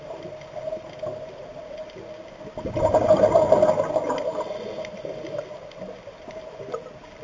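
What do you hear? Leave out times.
Scuba regulator breathing underwater.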